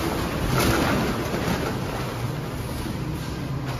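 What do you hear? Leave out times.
A garbage truck's engine and hydraulics run in a steady low rumble while bagged trash slides out of the raised rear body and drops into the transfer-station pit with rustling and soft thuds.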